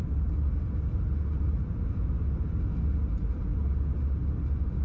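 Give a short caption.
A locomotive running along the line, heard from the driver's cab: a steady low rumble with an even hum.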